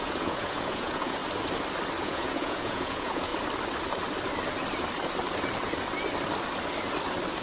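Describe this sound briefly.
Steady rushing of running water, like a stream, with a few short high-pitched sounds that come back at regular intervals, as in a looped ambience track.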